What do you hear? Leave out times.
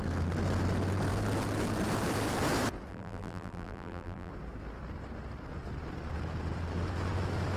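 Onboard sound of an electric RC model of a T-28 Trojan. Its motor spins up with a rising whine, and the motor and propeller climb in pitch on the takeoff run. In flight this gives way to a steady loud rush of propeller and wind noise on the wing-mounted camera.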